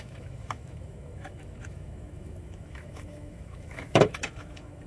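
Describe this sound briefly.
Scattered plastic clicks and clacks from an ATV's airbox, wiring connectors and clips being unclipped and handled during disassembly, with a few sharper knocks, over a low steady hum.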